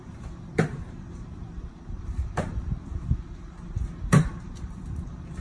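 Plastic water bottle landing hard on the ground in repeated bottle flips: three sharp knocks nearly two seconds apart, and a fourth at the very end.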